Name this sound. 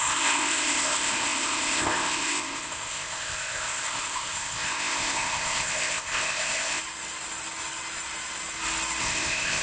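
band saw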